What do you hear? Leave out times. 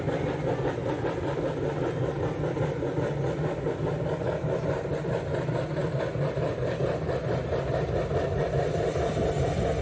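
A heavy engine running steadily at close range, with a dense rapid beat and a hum that slowly rises in pitch.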